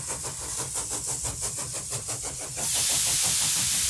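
Steam engine running with a rapid, even beat of about six strokes a second, giving way about three seconds in to a steady hiss of steam.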